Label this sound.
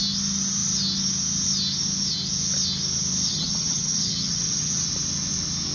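insects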